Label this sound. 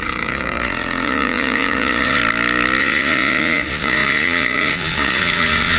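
motorcycle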